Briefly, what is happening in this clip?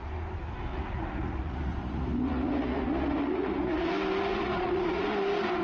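Rally car engine approaching at speed.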